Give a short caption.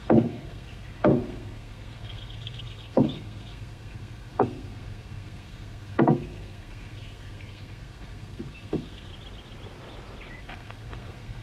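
A hammer knocking on a wooden tabletop.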